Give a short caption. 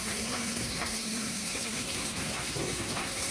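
Automatic plastic cap assembly machine running: a steady, dense hiss and rattle of small plastic caps in vibratory bowl feeders and feed tracks, over a low machine hum.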